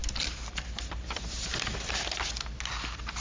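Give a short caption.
Room noise: scattered small clicks and rustles over a steady low hum.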